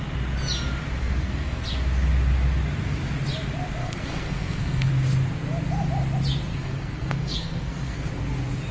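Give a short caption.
Small birds chirping: about a dozen short, high chirps that drop in pitch, scattered irregularly, over a steady low rumble that swells a couple of times.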